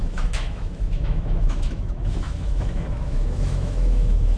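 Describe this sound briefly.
A van driving, heard from inside the cab: a steady low engine and road rumble with scattered short clicks and rattles.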